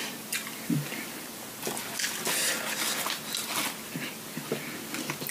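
Soft crinkling and clicks of a foil-paper sandwich wrapper as a chicken sandwich is picked up and pulled apart, busiest around the middle, with faint chewing and mouth sounds.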